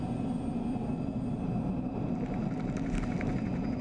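Small spray helicopter's engine and rotor running steadily at close range as it lifts off. A rapid rattle of ticks comes in around the middle.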